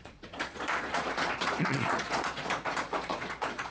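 Small audience applauding, starting about half a second in and thinning out near the end.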